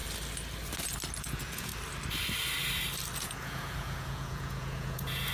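Firefighter breathing through an SCBA demand regulator: a hiss of inhalation about a second long, about every three seconds, over a steady low rumble. A few sharp clicks and rattles of gear come about half a second in.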